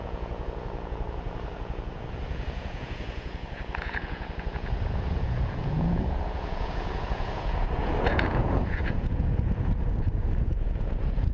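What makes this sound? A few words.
snowboard in snow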